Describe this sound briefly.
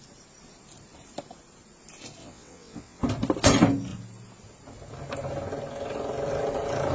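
Wooden honeycomb frames knocking and clattering against the metal as they are slotted into a stainless-steel manual honey extractor.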